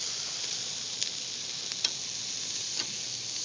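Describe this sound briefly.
Hamburger patties sizzling on a grill grate, a steady hiss of fat and steam.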